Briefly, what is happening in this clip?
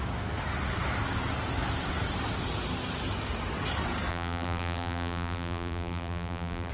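Steady outdoor background noise.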